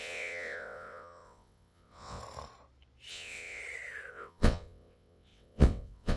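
A person imitating snoring: two long, wheezy breaths, each with a whistle falling in pitch. Near the end come three sharp thumps, which the listening characters take for footsteps.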